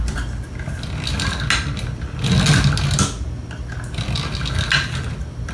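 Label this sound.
wooden mechanism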